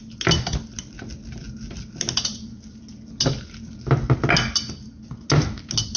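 A metal meat tenderizer pounding thin raw steaks on a plate: irregular bursts of knocks and metallic clinks, with short quiet pauses in the middle.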